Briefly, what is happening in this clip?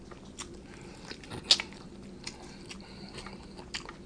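A person biting and chewing a barbecue-sauced chicken drumstick: irregular wet mouth clicks and smacks.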